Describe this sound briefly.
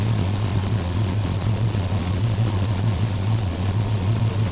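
A Mooney's single piston engine and propeller droning steadily in the cockpit in cruise descent.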